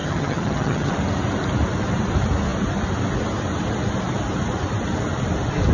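Fast river water rushing steadily over rapids below a cascade. There is a brief low bump about five and a half seconds in.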